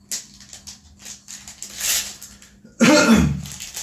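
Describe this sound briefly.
Plastic wrapping crinkling and rustling as it is handled and torn open, in short irregular bursts.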